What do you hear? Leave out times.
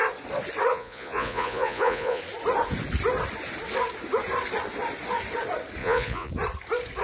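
A dog barking and yelping over and over in quick, short, fairly high calls, with a few brief pauses.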